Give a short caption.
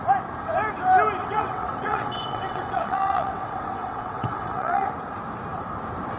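Scattered shouts from players and spectators across an outdoor soccer field.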